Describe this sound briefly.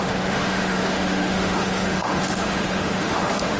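Footsteps on gravel: scattered light clicks and crunches over a steady low hum.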